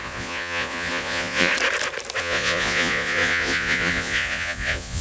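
Oreo cookies being crushed by hand: a continuous irregular crunching and rustling made of many small crackles.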